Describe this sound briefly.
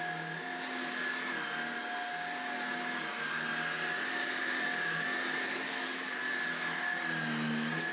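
Shark Rotator Lift-Away NV340 bagless upright vacuum cleaner running on carpet: a steady motor noise with a high whine.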